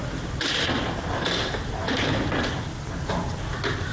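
Plastic outer casing of an Epson L200 printer being worked loose and lifted off: several sharp plastic clicks and scrapes as its clips and edges give way.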